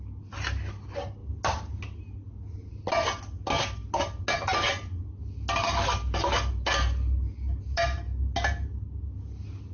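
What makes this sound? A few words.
spoon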